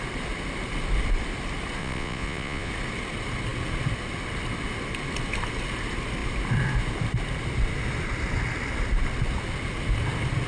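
River current flowing steadily over rocks, a constant rush of moving water, with scattered low thumps on the microphone.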